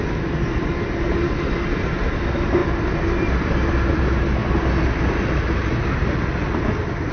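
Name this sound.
train cars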